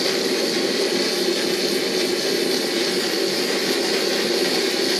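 Handheld gas kitchen blowtorch burning steadily on a low flame, a constant hissing rush, as it caramelizes a thin layer of brown sugar on crème brûlée.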